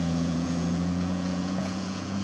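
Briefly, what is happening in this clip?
Diesel engine of a Caterpillar hydraulic excavator running under load, its pitch dipping briefly as the hydraulics take up the work, with loose limestone scraping and clattering.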